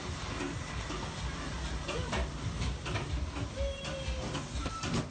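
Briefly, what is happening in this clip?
A boy talking close to a phone microphone, his voice broken up and half covered by a loud steady hiss and low rumble.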